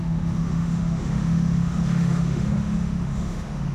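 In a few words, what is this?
engine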